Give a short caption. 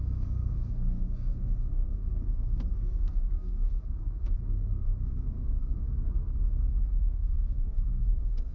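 A car driving, with a steady low rumble of engine and road noise and faint scattered clicks over it.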